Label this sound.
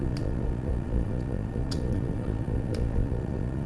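computer mouse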